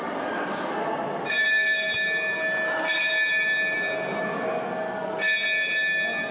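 Hanging temple bell struck three times, about two seconds apart, each stroke ringing on with a steady metallic tone.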